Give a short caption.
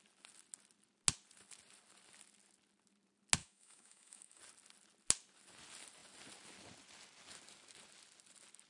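Plastic bubble wrap being twisted and squeezed between the fingers.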